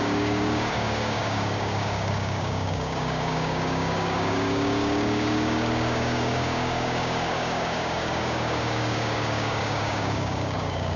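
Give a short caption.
Moto Guzzi 1100 Sport's air-cooled V-twin engine running while riding, its revs rising and falling several times, over a steady rush of wind.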